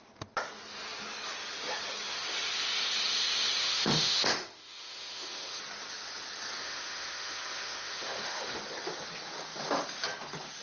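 Compressed air hissing from a homemade airgun, with a few sharp clicks near the start. The hiss swells for several seconds and breaks off sharply about four and a half seconds in. It then starts again and slowly fades.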